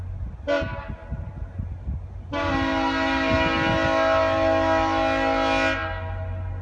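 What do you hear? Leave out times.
Diesel locomotive horn of an approaching VIA Rail passenger train, sounding several notes at once: two short blasts.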